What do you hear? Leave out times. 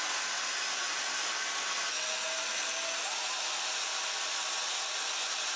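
Corded half-inch Skil electric drill powering a homemade lathe, its motor running steadily at full speed.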